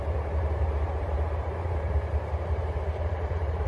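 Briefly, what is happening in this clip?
Diesel freight locomotive engine running with a steady low drone as it moves slowly at the head of a train of tank cars.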